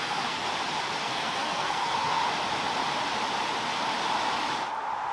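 Water of the Painswick Stream pouring over a small stone weir into a pool: a steady loud rush. Near the end the rush becomes quieter and duller.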